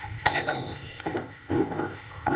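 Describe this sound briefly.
Black spatula stirring and scraping sliced shallots and spice powders around a metal pan.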